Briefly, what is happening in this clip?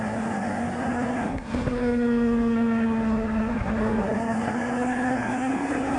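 Tuned Ford Focus RS with an aftermarket exhaust, recorded close to the car at speed: the engine pulls up through the revs and shifts up several times, each change a short sharp break in the note. Between shifts it holds a steady high-revving drone, over constant road and wind noise.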